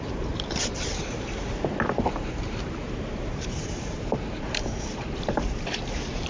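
A hand-held catfish out of the water giving a few short creaking squeaks, a cluster about two seconds in and single ones near four and a half and five and a half seconds, over a steady rushing background.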